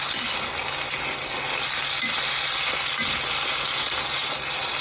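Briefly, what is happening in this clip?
Ground meat and chopped vegetables sizzling as they fry in a pan, stirred and turned with a spatula and chopsticks, with irregular sharp taps of the utensils against the pan.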